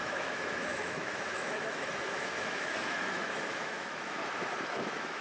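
Steady engine and road noise of a moving bus, heard from its open side window.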